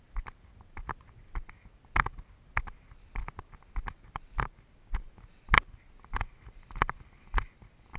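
Footsteps through long grass at a steady walking pace, about one and a half steps a second, each step a soft thud with a brush of grass stems.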